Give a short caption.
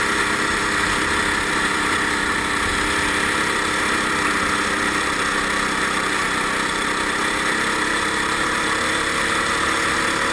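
Go-kart engine running at fairly steady high revs while driving on ice, heard from on board the kart.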